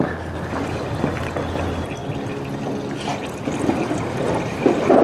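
Hot engine oil trickling in a thin stream from a Honda HRN216 lawnmower's oil fill neck into a plastic container, draining the break-in oil after the first run. A brief louder sound stands out near the end.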